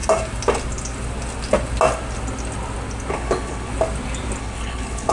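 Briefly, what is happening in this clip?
Ginger and garlic slices frying in oil in a stainless steel pot, sizzling steadily, while a utensil stirs them with frequent light clicks and scrapes against the pot.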